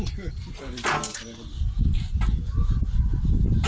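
A large catfish being handled on a steel platform scale: low thuds and knocks against the metal platform, with a dense low rumble from about two seconds in. A brief voice about a second in.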